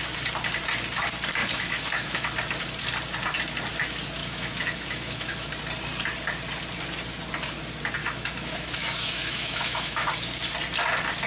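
Chicken wings frying in a skillet of hot oil: a steady sizzle with scattered pops and crackles, busier and louder in the last few seconds.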